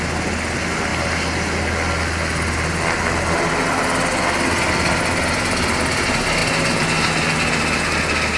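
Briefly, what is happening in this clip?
Army Black Hawk helicopter flying low overhead, its rotor and turbine engines loud and steady.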